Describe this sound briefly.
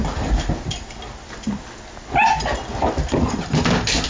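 Two dogs, a mini Bullmastiff and a puggle, play-wrestling: quick scuffling of paws and bodies on the floor.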